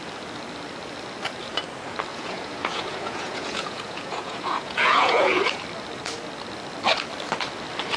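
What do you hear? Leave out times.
Hands handling thin foam-board model parts: scattered light clicks and taps.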